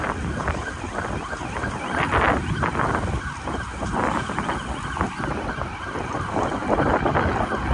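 Wind buffeting the microphone, an uneven, gusting rumble that grows stronger near the end.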